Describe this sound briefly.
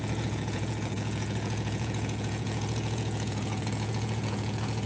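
Drag-race car engines idling loudly and steadily, broken by a burnout.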